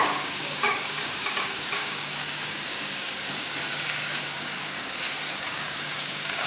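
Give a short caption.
Chicken pieces with onions and green chillies sizzling in a hot kadai while a steel ladle stirs and scrapes them.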